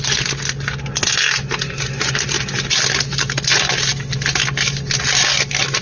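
Foil trading-card pack wrapper crinkling and tearing as it is ripped open by hand, a dense run of crackles and rips.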